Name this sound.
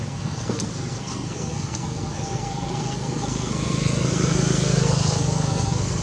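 engine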